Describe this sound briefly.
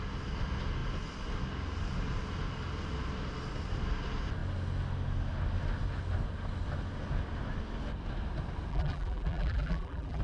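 Motorboat engine running steadily under way, with wind buffeting the microphone and water rushing past the hull.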